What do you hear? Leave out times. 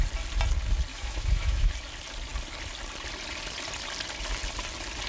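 Battered chicken deep-frying in a large pot of hot oil: a dense, steady sizzle, with low rumbles now and then.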